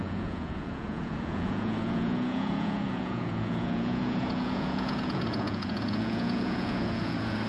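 Toyota Land Cruiser's engine revving, its pitch rising and falling, as the bogged 4x4 churns its wheels in deep mud without getting out.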